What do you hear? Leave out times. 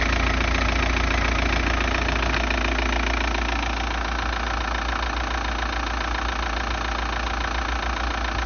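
Audi 80 B4's 1.9 TDI (1Z) four-cylinder turbodiesel idling steadily.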